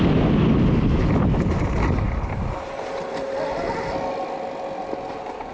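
Stark VARG electric dirt bike ridden and then slowing: loud wind and tyre rush that falls away about two and a half seconds in, leaving a faint steady electric-motor whine. A couple of sharp clicks near the end.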